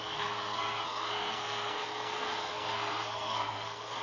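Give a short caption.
Angle grinder fitted with a sanding disc, run against a pine board to roughly sand it so it looks like an old beam: a steady motor whine over a loud abrasive grinding, the pitch sagging and recovering slightly as the disc is pressed into the wood.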